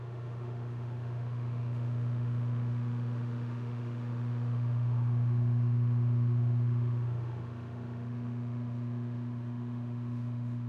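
Ventilation fan running: a steady motor hum with an airy hiss, louder in the middle and dropping back about seven seconds in.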